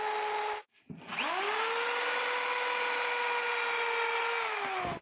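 Corded electric drill boring holes into areca palm wood sticks. The motor whine stops a little under a second in, then spins up again, runs steadily, sags slightly in pitch and stops shortly before the end.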